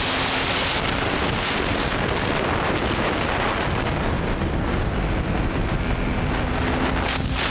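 Heavy wind noise buffeting a helmet-mounted camera's microphone at racing speed on a small motorcycle, almost burying the engine. The engine's note comes through faintly as a steady tone near the end.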